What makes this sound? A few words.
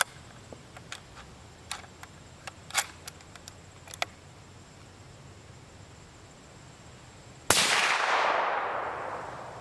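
suppressed rifle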